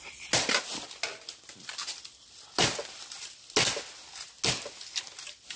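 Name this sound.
machete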